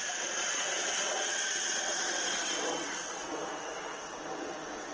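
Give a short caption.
Electric micro RC helicopter's motor and rotor whining high in flight, the pitch wavering slightly.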